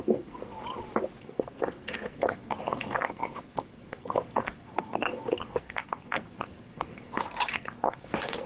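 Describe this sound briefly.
Close-miked chewing and wet mouth sounds of someone eating soft mango mochi ice cream: many small clicks and smacks, with several louder stretches of chewing.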